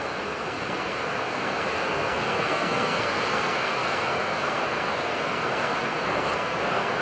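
Heavy surf from giant breaking waves: a steady, even wash of noise.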